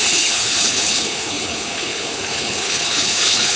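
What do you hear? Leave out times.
Chateaubriand beef fillet sizzling on a hot steel teppanyaki griddle: a steady hiss that swells louder a few times.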